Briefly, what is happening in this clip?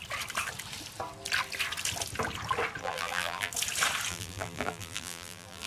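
Water splashing and trickling in a metal basin as a hand scoops and sloshes it, coming in irregular bursts.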